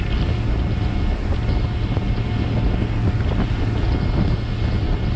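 Boat running at cruising speed: a steady low engine drone under a rush of wind on the microphone and water churning in the wake.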